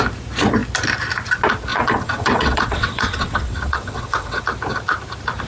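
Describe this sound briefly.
Irregular small plastic clicks, taps and rubs as an amplifier circuit board and its wires are handled and fitted inside a small plastic speaker case.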